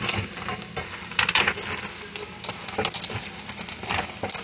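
Bare hands mixing and squeezing crouton stuffing with diced apple, dried fruit and nuts in a stainless steel bowl: irregular quick crackling and rustling clicks of bread cubes and nuts being tossed.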